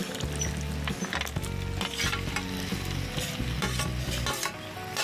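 Boiled mutton pieces and their stock poured into a hot iron kadai of masala, sizzling, while a steel ladle scrapes them off a steel plate with repeated clinks and scrapes.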